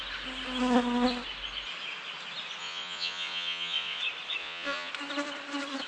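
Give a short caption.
Insects chirring steadily outdoors, over scattered knocks and rustles of camping gear being handled.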